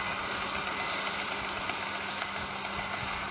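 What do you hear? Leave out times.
Komatsu D65PX crawler dozer's diesel engine running steadily under load as it pushes soil, with clanking from its steel tracks. The sound fades gradually as the dozer moves away.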